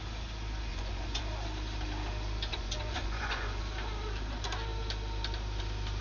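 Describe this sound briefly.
JCB 3DX backhoe loader's diesel engine running with a steady low drone as the backhoe arm swings and digs.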